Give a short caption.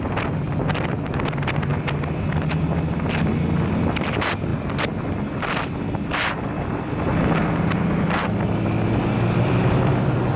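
Wind buffeting the microphone at riding speed, with many short gusts, over a steady engine hum that shifts in pitch now and then.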